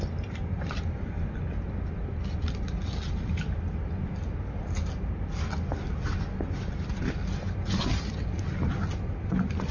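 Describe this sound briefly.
Close-up eating sounds: chewing, small mouth clicks and finger-licking, over a steady low hum.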